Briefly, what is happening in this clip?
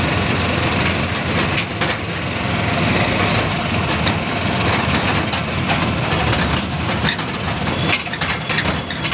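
Loud, steady ride noise inside a moving open-sided passenger vehicle, with constant rattling and clicking from the body.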